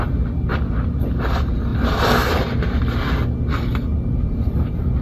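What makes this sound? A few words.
jack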